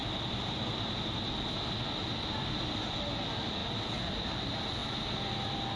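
Indoor skydiving vertical wind tunnel running at flying speed: a loud, steady rush of air from its fans, with a high steady tone held over it.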